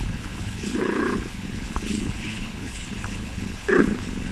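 Domestic cat purring softly and continuously while being combed, with louder swells about a second in and near the end. A short sharp tap sounds just after the start.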